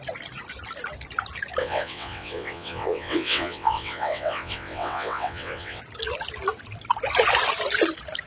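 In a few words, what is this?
river water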